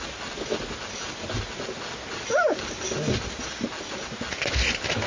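Three-week-old puppies wrestling: one short high whimper that rises and falls, about two and a half seconds in, among scratching and rustling of paws in wood shavings, busiest near the end.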